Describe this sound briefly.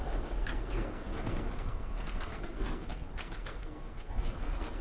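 Domestic pigeons cooing continually, with scattered sharp clicks and scuffs.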